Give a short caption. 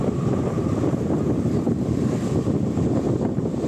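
Steady rushing wind noise on the microphone mixed with engine and road noise while riding through city traffic.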